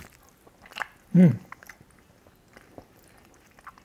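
A man chewing a bite of smoked brisket: faint wet mouth clicks, then a short hummed "mm" of approval about one and a half seconds in.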